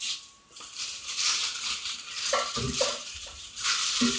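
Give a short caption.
Rustling and scraping of felt and elastic being handled while hand-sewing.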